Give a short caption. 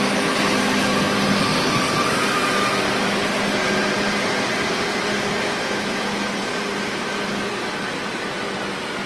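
Diesel locomotive passing slowly at close range.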